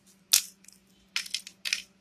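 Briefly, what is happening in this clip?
Crisp fried potato chips being snapped and crumbled between the fingers on a plate: a run of sharp, dry cracks coming in irregular clusters.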